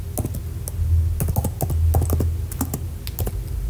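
Typing on a keyboard: about a dozen faint, unevenly spaced key clicks as a short name is entered.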